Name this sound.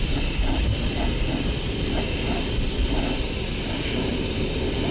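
spray gun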